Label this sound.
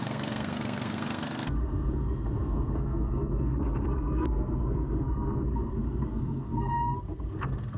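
race car engine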